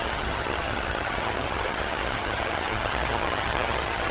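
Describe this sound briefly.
Steady surf and wind noise.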